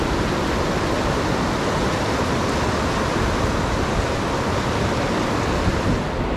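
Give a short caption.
River rapids rushing over rock ledges: a steady, even rush of whitewater.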